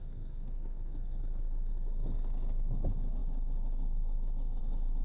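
Car engine running, heard from inside the cabin as a steady low rumble, with a short low knock about three seconds in.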